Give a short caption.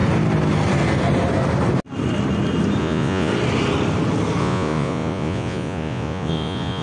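Steady roadside traffic noise: a continuous wash of passing vehicles with some wind.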